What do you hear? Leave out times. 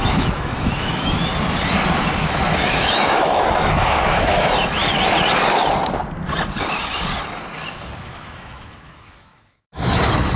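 Tamiya TT02 1/10-scale electric radio-controlled car driving on coarse asphalt. Its motor and gears whine, rising and falling in pitch as it speeds up and slows down, over the rumble of the tyres.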